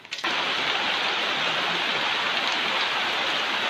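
Steady rush of a swollen, muddy creek in flood, starting abruptly about half a second in.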